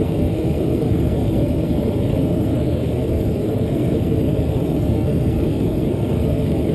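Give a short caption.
The Boeing 747-400's General Electric CF6-80C2 turbofans running at low power, heard from inside the cabin as a steady low rumble.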